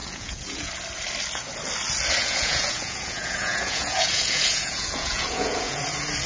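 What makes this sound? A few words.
water spray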